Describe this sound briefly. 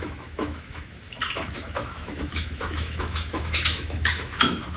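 Metal spoons clinking and scraping against a pan and bowls in short scattered clicks, with the mouth sounds of people eating. A brief rising vocal sound.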